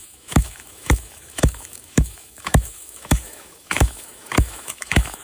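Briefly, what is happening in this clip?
Axe chopping into frozen, icy snow around a buried moose antler to free it.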